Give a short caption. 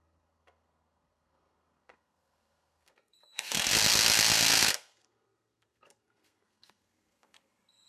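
Electric driver driving stainless steel screws into locking nuts on a workbench caster bracket.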